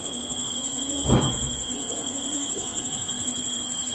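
A hand smoothing folded cotton print fabric on a table: a soft, brief rustle of cloth about a second in, over a faint steady high-pitched tone.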